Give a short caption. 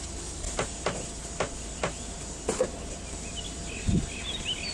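A silicone pastry brush dabs egg wash onto raw bread dough with soft brushing sounds and a few sharp clicks and taps.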